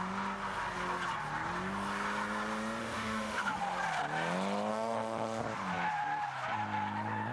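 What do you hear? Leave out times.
Drift car sliding with its rear tyres spinning and squealing. The engine is held high in the revs, its pitch dropping and climbing again and again, over a steady hiss of tyre noise.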